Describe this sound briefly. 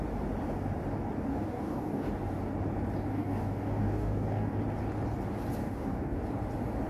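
Steady background rumble and hiss with no speech.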